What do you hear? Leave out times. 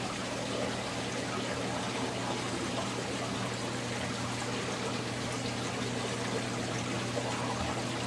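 Water trickling and pouring steadily as it circulates through a saltwater aquarium, over a low steady hum from the tank's pump.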